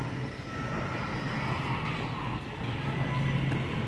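Background noise of a busy warehouse store: a steady low hum under a faint, even bustle of distant activity.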